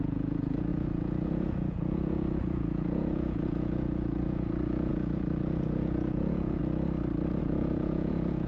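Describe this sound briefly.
Motocross bike engine running under load as it climbs a rocky trail, heard from on the bike.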